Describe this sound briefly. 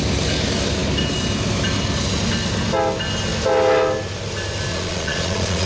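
A Norfolk Southern diesel freight train passes close by, with a steady low rumble of engine and wheels.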